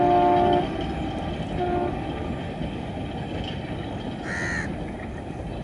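WDM3A ALCO diesel locomotive's multi-tone horn: a long blast that cuts off about a second in, then one short toot about two seconds in, over the steady distant rumble of the train running. A crow caws once about four and a half seconds in.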